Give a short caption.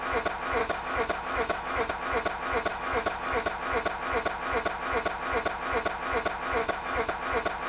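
A Toyota 86's engine being turned over on its starter without catching.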